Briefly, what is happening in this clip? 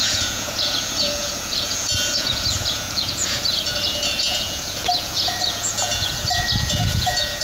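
Fighting cattle in a corral: cowbells clanking now and then.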